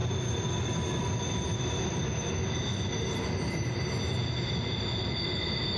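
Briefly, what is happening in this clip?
Empty coal hopper cars rolling past on a sharp curve, with a double-stack container train on the next track: a steady rumble of wheels and several high, steady squealing tones from wheel flanges grinding against the rail on the curve.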